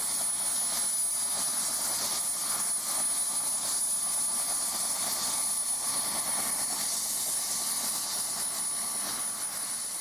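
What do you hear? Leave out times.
Bell JetRanger helicopter hovering close by, its turbine and two-bladed rotor running loudly and steadily.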